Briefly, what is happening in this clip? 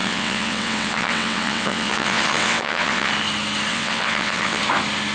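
Car fire being fought with a hose: a fire engine's pump running with a steady hum under rushing, hissing noise and scattered sharp cracks.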